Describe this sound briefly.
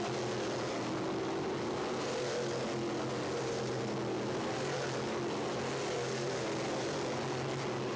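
Several dirt late model race cars' V8 engines running together as they lap a dirt oval, a steady droning blend of engines whose pitch wavers as the cars go through the turn.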